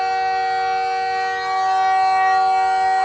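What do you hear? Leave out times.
Montreal Canadiens goal horn, a recording played from a tablet scoreboard app after a goal.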